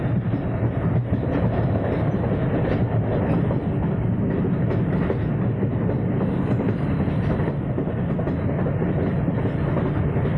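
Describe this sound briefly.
Passenger train running along the track, heard from inside a carriage: a steady rumble of wheels on rails with a faint clatter.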